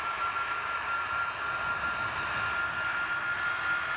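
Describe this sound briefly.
Airbus A330 freighter's twin jet engines at high power on the take-off roll.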